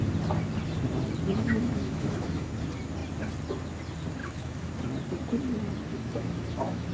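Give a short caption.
Cats mating.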